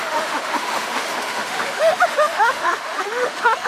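Studio audience laughing and applauding in reaction to a punchline.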